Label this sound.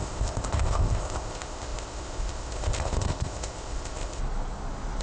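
computer keyboard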